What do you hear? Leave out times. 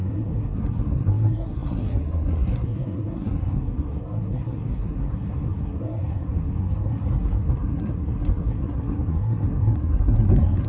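Honda CR-V on the move, a steady low rumble of road, tyre and engine noise as heard from inside the cabin.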